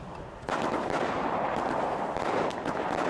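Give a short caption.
A 9-shot breaking-shell firework battery firing.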